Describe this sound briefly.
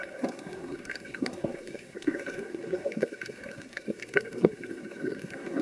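Underwater sound picked up by a submerged camera: muffled water movement and gurgling that swells and fades several times, with frequent small clicks and ticks.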